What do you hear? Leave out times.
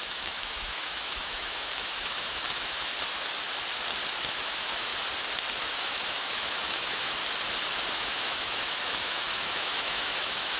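Steady rain falling on the foliage of a leafy woodland.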